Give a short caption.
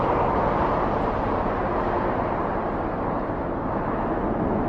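Steady outdoor traffic-like background noise with indistinct voices talking in the background.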